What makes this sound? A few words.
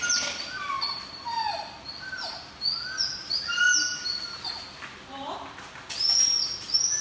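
dog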